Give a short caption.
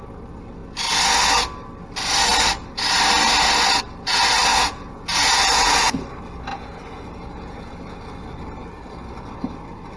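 Turning tool cutting into a spinning wooden blank on a wood lathe, a harsh scraping with each cut.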